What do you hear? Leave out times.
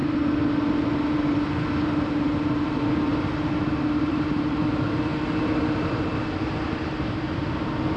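Honda CB400 Super Four's inline-four engine running at a steady, high cruising pitch over a constant rush of wind and road noise, as heard from the moving bike.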